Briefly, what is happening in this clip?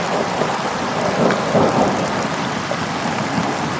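Steady rain falling on a lake's surface.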